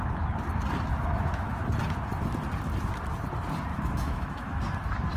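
Hoofbeats of a horse cantering on soft dirt arena footing, a continuing run of muffled thuds, with one sharper knock about one and a half seconds in.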